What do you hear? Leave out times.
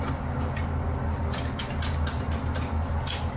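Light, irregular clicks and snaps of a deck of tarot or oracle cards being handled and shuffled, over a low steady hum.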